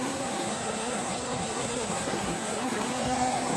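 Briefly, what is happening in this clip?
Steady noise of industrial machinery running in the background, with a short metallic clink of tools just as it begins.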